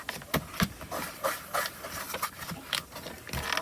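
A hinged stamp-positioning tool being handled while stamping onto card stock: a sharp click at the start, two more clicks under a second in, then scattered soft taps.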